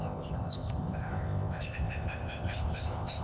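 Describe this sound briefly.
Wild birds calling with short chirps over steady outdoor background noise, the ambience changing abruptly several times.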